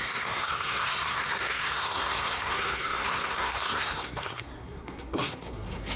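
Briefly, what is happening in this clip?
A stream of water pouring into a plastic tub, splashing over the bicycle pump's plastic and metal parts.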